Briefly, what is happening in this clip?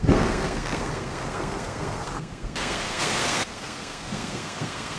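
Thunder over steady rain.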